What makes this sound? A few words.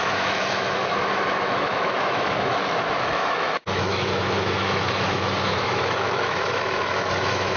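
helicopter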